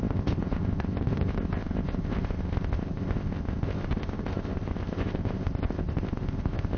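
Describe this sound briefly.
Golden Wolf 150 motorcycle engine running steadily under way, with heavy wind noise rushing over the camera microphone.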